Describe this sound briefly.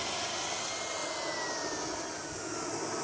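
Model jet's Wren 44 Gold turbine running at high power, a loud whine whose pitch rises and wavers as the throttle changes.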